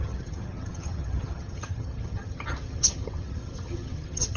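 Eating by hand: chewing with wet mouth clicks and smacks, with a few sharp clicks about two and a half seconds in and again near the end.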